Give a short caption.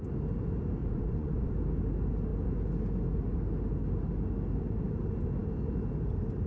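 Airliner cabin noise in flight: a loud, steady roar of engines and airflow, heaviest in the low end, with a faint thin whine over it for most of the time.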